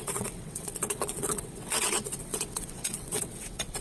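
A metal spoon clinking and scraping against a porcelain bowl while stirring a wet herb mixture, in quick irregular clicks with a louder scrape about halfway through.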